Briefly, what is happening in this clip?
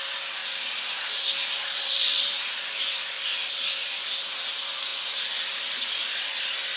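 Dyson vacuum cleaner running steadily, a constant motor hum with one fixed tone under a high suction hiss. The hiss swells into brief rasps as the brush head is stroked over a dog's short coat.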